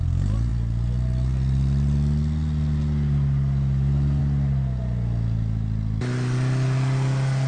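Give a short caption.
A UAZ off-roader's engine revving hard under load as it climbs a muddy slope. Its pitch rises and falls in long swells several times as the driver works the throttle.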